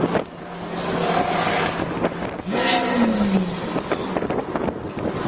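Lamborghini Aventador's V12 engine running at low revs as the car pulls away slowly. About two and a half seconds in, a short rev blip rises and then falls away in pitch over about a second.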